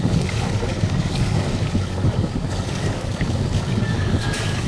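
Wind buffeting the microphone, with a steady low rumble underneath.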